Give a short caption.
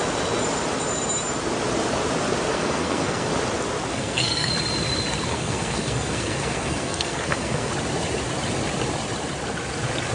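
Mountain stream water flowing steadily.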